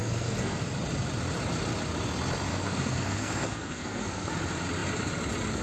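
Truck engine idling steadily, a loud, even, low running sound without revving.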